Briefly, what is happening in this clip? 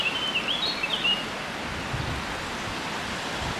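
Steady outdoor noise of wind and rustling leaves.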